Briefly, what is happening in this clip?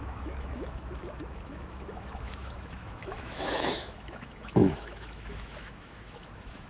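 Choppy, wind-driven lake water lapping and slapping at the shore.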